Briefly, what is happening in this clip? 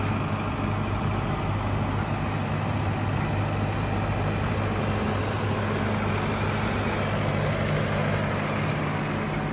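Oil-fired X-class steam locomotive of the Nilgiri Mountain Railway standing in steam: a steady low hum with a hiss of steam over it.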